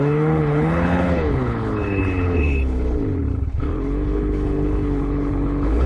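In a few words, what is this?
snowmobile engine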